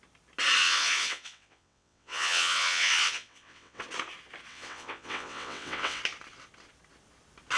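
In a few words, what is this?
knife cutting paper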